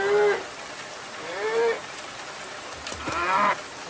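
Cattle mooing: three short calls, each about half a second, about a second and a half apart.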